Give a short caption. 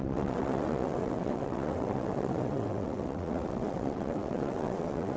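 Turbocharged Nissan S13 Silvia's engine running hard on a sprint lap, buried under heavy wind buffeting on the microphone. The mix holds steady throughout.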